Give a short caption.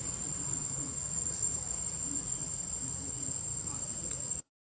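Steady high-pitched insect drone, holding a single pitch that creeps slightly upward, over a low background rumble.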